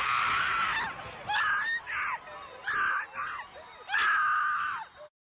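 Spectators screaming and yelling in a string of loud, high-pitched shouts, the longest near the end. The sound cuts off suddenly shortly before the end.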